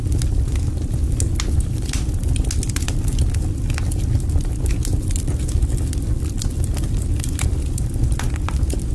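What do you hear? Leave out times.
Wood fire burning in a fireplace, crackling with many small irregular pops over a low steady rumble of the flames.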